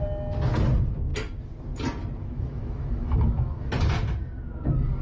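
Commuter train's sliding doors closing: a few short chime tones, then a series of sharp hisses and knocks from the door gear over the car's steady low rumble.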